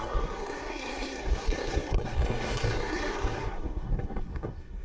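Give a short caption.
Amtrak P42 Genesis locomotive's multi-chime air horn on an approaching train: a short blast.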